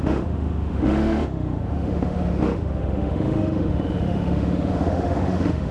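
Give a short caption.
Yamaha Raptor 700 quad's single-cylinder four-stroke engine running at a slow ride, the pitch rising and falling with the throttle several times. Short clatters and knocks over it as the quad rolls along a gravel road.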